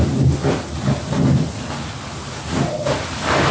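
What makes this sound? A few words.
sponge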